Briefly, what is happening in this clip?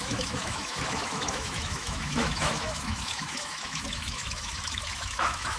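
Small cement-bowl water cascade.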